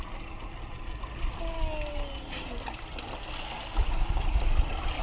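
Wind buffeting the microphone over water sloshing at a boat's side, growing louder about three and a half seconds in as a wet mylar balloon is lifted out of the sea. There is a short falling squeak about one and a half seconds in.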